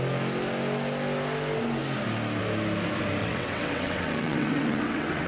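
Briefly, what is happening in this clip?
A 6.0-litre L98 V8 with a 6L80 six-speed automatic, fitted in a Toyota 80 series Land Cruiser, running through a power run on a chassis dyno.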